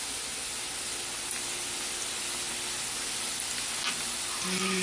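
Dough breadsticks frying in hot oil in a pan, a steady sizzle of bubbling oil. A sharp click about four seconds in.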